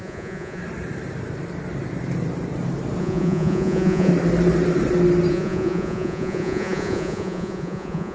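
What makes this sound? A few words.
motor vehicle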